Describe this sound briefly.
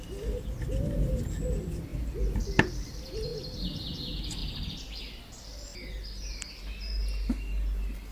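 Small birds chirping and singing in the background, with a low rumble and a few sharp taps.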